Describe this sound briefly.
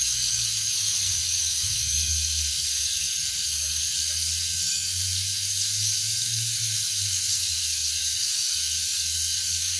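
Brake bleeding tool hissing steadily as it draws brake fluid and air out through the rear wheel's bleed valve, with a low uneven rumble underneath.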